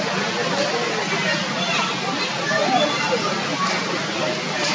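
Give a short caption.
People's voices talking in the background, unclear chatter, over a steady low hum.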